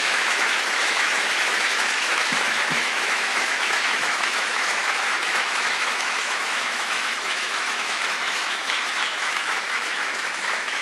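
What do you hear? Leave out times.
Audience applauding.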